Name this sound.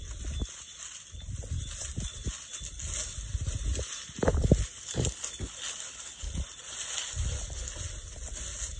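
insects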